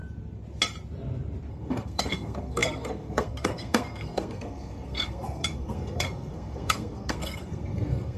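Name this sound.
cutlery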